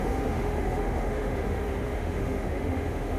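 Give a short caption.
Two coupled Queensland Rail 1720 class diesel-electric locomotives pass slowly at close range, their engines running with a steady low rumble.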